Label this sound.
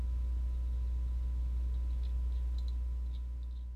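electrical hum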